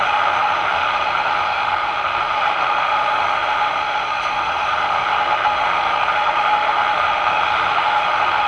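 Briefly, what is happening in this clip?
Steady static hiss from an AM radio's speaker during a 455 kc IF alignment, with faint steady tones in it. The RF gain is turned down so the AVC stays out, which leaves a lot of noise around the signal generator's modulated test signal.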